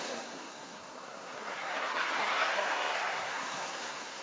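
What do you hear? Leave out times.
Waves breaking on a beach of small pebbles, the water washing up and draining back through the stones with a hiss, rising and falling in three slow swells.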